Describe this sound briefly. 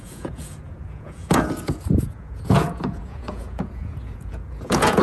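Plastic latches of a Pelican hard case being snapped open and the lid handled: a series of sharp clicks and knocks.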